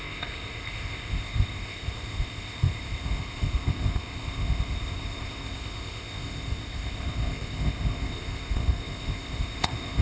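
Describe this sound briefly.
Wind rush and low rumble on a camera mounted on a moving motorcycle.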